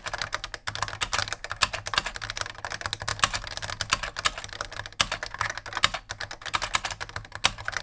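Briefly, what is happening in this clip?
Typing on a Robotron K7631 keyboard with Robotron Hall-effect linear switches and thick keycaps.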